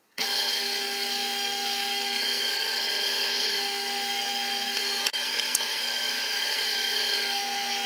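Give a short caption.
Benchtop drill press motor running steadily while it drills holes through a thin aluminium strip on a particleboard plate.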